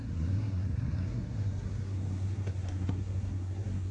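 ATV engine running steadily, a constant low hum, with a couple of light clicks about three seconds in.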